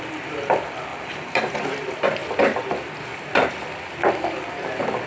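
Chopped onions and green chillies sizzling in oil in a frying pan, stirred with a wooden spatula that scrapes across the pan in short strokes about every half second to a second.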